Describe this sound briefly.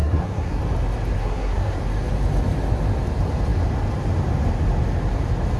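Steady low rumble of tyre and engine noise inside a moving car.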